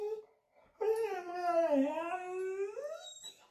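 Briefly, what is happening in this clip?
Dog howling in two long, wavering calls.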